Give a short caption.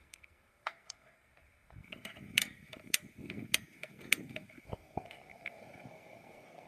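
A propane camping lantern being lit.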